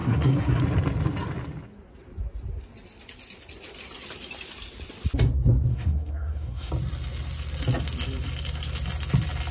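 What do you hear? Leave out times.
A large stainless pot of Korean mixed fish stew boiling on the stove, with a ladle stirring and now and then clinking against the pot.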